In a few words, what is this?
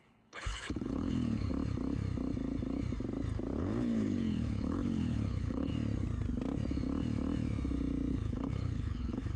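motorcycle engine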